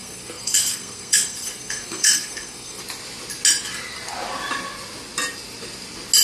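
Metal fork and knife clinking and scraping against a glass plate while food is cut and eaten: about six short, sharp clinks a second or so apart, with a softer scrape about four seconds in.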